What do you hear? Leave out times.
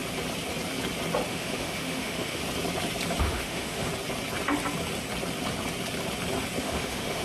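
Beef stew bubbling at a steady boil in a large pan.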